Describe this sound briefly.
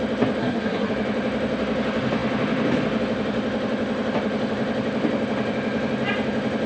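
A steady machine hum, running without a break.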